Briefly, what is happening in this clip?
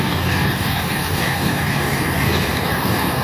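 Kubota rice combine harvester running steadily as it cuts a rice crop: an even diesel engine drone with the hum of its cutting and threshing machinery.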